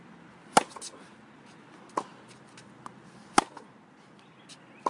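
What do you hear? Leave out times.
Tennis ball being struck with rackets in a steady rally.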